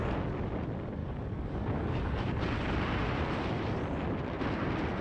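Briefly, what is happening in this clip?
Steady rush of wind over a helmet-mounted camera's microphone, mixed with the tyre and trail noise of a mountain bike riding at speed, with a few faint knocks.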